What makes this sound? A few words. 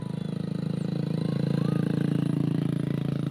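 vehicle engine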